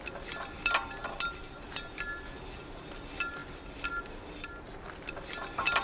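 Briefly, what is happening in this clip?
Metal clinks and rattles from a valve on the foghorn's compressed-air tanks as its handwheel is turned by hand, in irregular clusters of ringing knocks, over a steady low machine hum.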